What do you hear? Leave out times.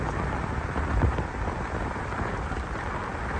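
Steady, deep rush of wind buffeting the microphone, with tyre noise from a Dualtron Victor electric scooter riding on asphalt.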